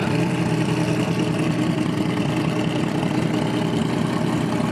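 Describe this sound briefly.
Ferrari F50's V12 engine idling steadily at the tailpipes.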